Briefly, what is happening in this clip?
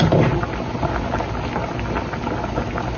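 Pot of crabs boiling hard with the lid off.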